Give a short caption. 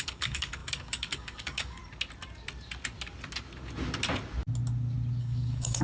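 Typing on a keyboard with round, typewriter-style keycaps: quick, irregular key clacks.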